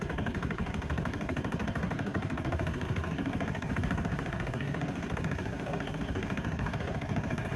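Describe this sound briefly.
Single-cylinder diesel engine of a 12 hp two-wheel 'pat pat' tractor running steadily while driving, its exhaust a rapid, even put-put.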